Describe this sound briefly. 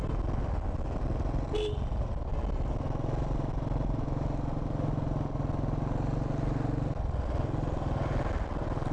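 Steady loud riding noise from a motorcycle on the move, a rumble of engine and rushing air.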